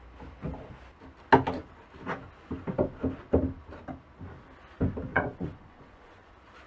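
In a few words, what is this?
screwdriver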